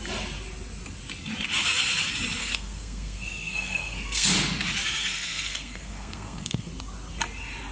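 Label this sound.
cordless drill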